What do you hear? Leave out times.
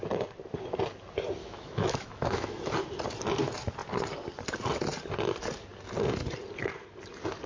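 Close-up crunching of ice bitten and chewed in the mouth.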